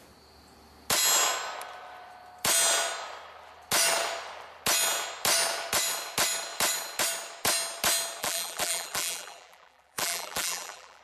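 An IWI/Umarex UZI .22LR semi-auto pistol firing about eighteen shots, each followed by a metallic ring from steel targets being hit. Two slow shots open the string, then about ten come quickly, roughly two to three a second, and the last few are paced further apart as the 20-round magazine runs down.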